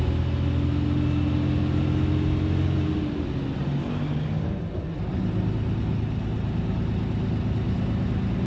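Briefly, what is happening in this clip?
Leyland National Mark 1 single-deck bus's diesel engine heard from inside the saloon while the bus is under way.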